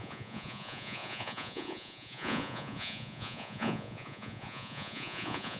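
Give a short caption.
BM SF 4 automatic blow molding machine cycling.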